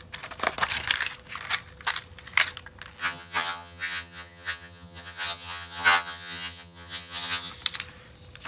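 Hands handling a small flashlight and its packaging: irregular crinkling and rustling of paper and cardboard with many scattered small clicks, over a faint steady hum.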